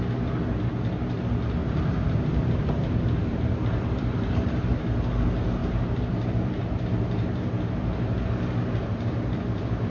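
Steady low hum with several constant tones, the background drone of a room machine.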